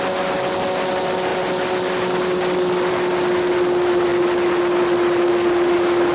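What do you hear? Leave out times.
Onboard sound of an E-flite RC airplane in flight: its electric motor and propeller make a steady hum, with loud wind rushing over the airframe.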